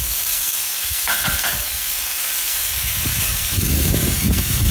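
Pork, white onions and diced green chilies sizzling on a hot flat-top griddle, a steady hiss. Low thumps come in over the last couple of seconds.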